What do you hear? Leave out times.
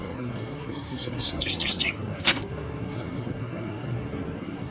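Outdoor ambience with birds chirping over a steady noise bed that fades in.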